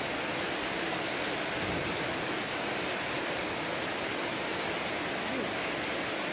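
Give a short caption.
Heavy rain pouring steadily.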